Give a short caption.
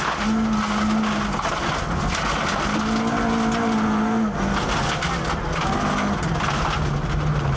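Mk II Ford Escort rally car's engine running hard at high revs, heard from inside the cabin, with gravel crunching and stones rattling under the car.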